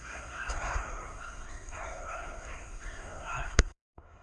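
A pack of rabbit hounds baying on a trail, several voices overlapping. Near the end a single sharp crack, the loudest sound, and then the sound cuts off abruptly.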